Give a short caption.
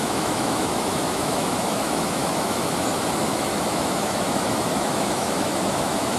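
Steady rushing of white-water river rapids and Naena Falls upstream: a dense, even noise of falling and tumbling water.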